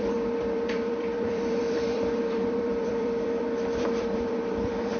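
Steady hum of a machine running, with one constant mid-pitched tone over a faint hiss. There are a couple of faint clicks, about a second in and again about four seconds in.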